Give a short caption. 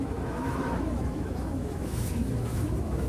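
Busy street-market ambience.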